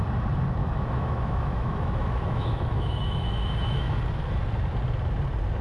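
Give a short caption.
Steady rumble of a motorbike ride through city traffic, with engine and road noise dominating the low end.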